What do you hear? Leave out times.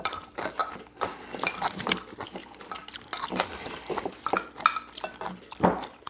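Spoons clinking and scraping against bowls in irregular small knocks as food is mixed and eaten.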